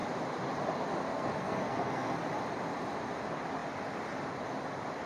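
Rush-hour traffic on a rain-soaked street: a steady hiss of tyres on wet pavement mixed with rain. It starts abruptly after about a second of silence.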